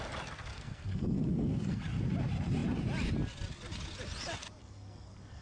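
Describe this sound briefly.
Radio-controlled cars racing on asphalt, their motors whining up and down in pitch as they speed up and slow down.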